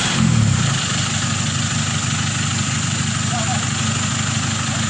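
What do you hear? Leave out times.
Turbo-diesel truck engines idling.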